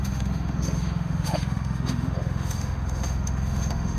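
Footsteps of a person and a dog on a dirt-and-gravel path, as short irregular clicks over a steady low rumble. A couple of short gliding calls come about halfway through.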